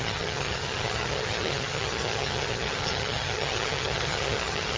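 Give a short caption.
Steady outdoor noise of wind and rustling grass, with the low, steady drone of a distant Lxd2 narrow-gauge diesel locomotive approaching slowly.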